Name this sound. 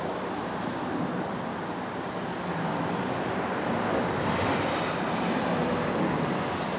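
ambient noise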